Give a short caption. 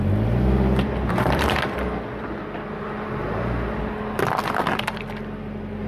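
Plastic toy trucks and cars cracking and crunching under a car's tyres, about six sharp cracks spread over the stretch, over the car's engine running at low speed.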